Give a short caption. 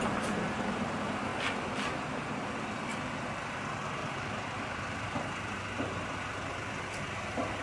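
Steady road traffic noise from vehicles on a nearby street.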